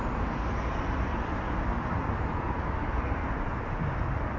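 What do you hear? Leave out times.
Street traffic on wet roads: cars and a bus pass one after another, their engines and the hiss of tyres on wet asphalt swelling and fading.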